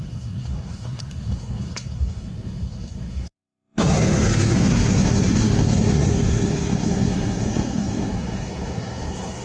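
A motor vehicle's engine running close by. It cuts in loud after a brief gap in the sound about three and a half seconds in, then fades slowly. Before the gap there is only a low rumble with small clicks and rustles.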